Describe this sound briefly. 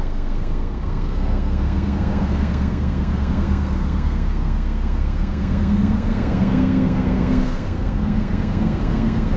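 Inside a 2004 Gillig Advantage transit bus: the engine idles steadily while the bus stands.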